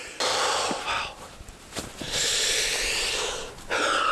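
Cloth rustling and breathing close to the microphone as a long-sleeve base-layer top is pulled off over the head, in three long swishing rushes.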